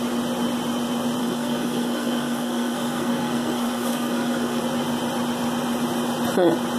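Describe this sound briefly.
Steady low electrical hum over faint hiss.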